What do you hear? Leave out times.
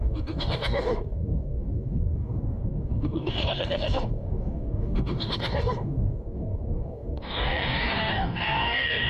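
Long-tailed goral bleating.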